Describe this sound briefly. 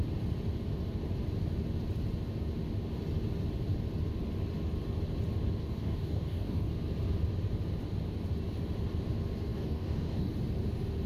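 Heavy diesel engine of a 2011 Peterbilt semi-truck, heard from inside the cab, running steadily under throttle.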